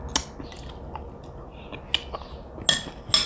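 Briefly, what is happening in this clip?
Eating sounds: a metal spoon clinking and scraping in a ceramic bowl of ice cream, with chewing between.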